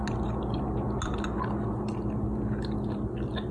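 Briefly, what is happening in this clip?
Close-up chewing and mouth sounds of someone eating a bean and millet soup, with a few sharp clicks.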